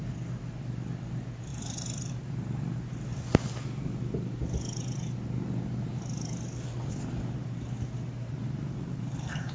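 Domestic cat purring, a faint, steady low purr. A single sharp click cuts in a little under three and a half seconds in.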